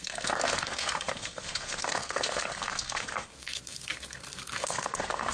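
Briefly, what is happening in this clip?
Clear slime filled with water beads being stretched and squeezed by hand.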